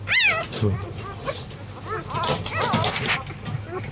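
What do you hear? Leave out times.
Border collie puppies whimpering and squealing.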